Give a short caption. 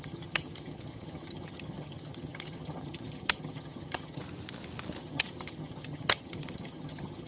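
Crackling fire ambience: a steady low rumble with irregular sharp pops and crackles scattered throughout.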